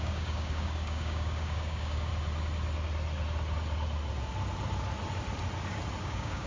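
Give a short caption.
Cessna 150's Continental O-200 four-cylinder engine and propeller droning steadily, heard inside the cabin on a night approach.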